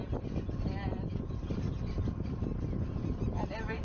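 Open-sided tour tram driving along a farm track: a steady low rumble of its running gear and the rough road, with faint voices briefly at about a second in and near the end.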